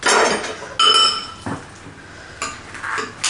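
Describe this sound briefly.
Lobster shell being cracked and pulled apart by hand, with scattered clinks of utensils against dishes.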